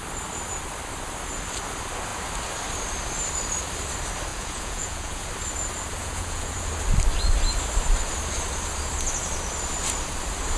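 Outdoor background noise: a steady hiss with a low, gusty rumble of wind on the microphone that swells about seven seconds in, and faint high chirps.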